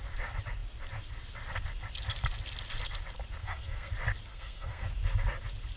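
A Welsh Springer Spaniel panting in quick repeated breaths as it walks on a leash, with footsteps on a dirt trail. A brief crackle comes about two seconds in.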